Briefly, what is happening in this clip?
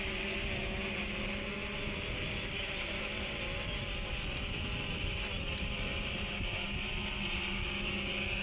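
FIMI X8 SE quadcopter drone's propellers whirring steadily as it descends.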